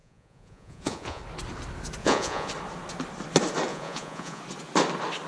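Tennis balls struck by rackets in a rally: sharp pops about every second and a quarter, beginning about half a second in after a near-silent start, with lighter ticks of bounces and footsteps between.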